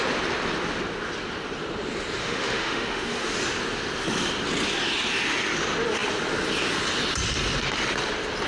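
Ice hockey play close behind the goal: skate blades scraping the ice and sharp clacks of sticks and puck, with a longer scraping hiss about four and a half seconds in and a heavy thud near the camera about seven seconds in.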